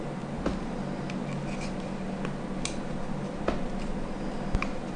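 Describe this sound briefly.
Irregular small clicks and scrapes of hands working on a partly reassembled Nokia N93 mobile phone, fitting its cables and small parts into the metal frame.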